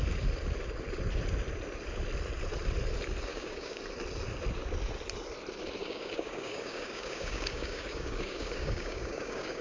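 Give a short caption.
Water gushing from an outlet pipe and splashing into a canal: a steady rushing and splashing. Wind buffets the microphone in uneven gusts over it.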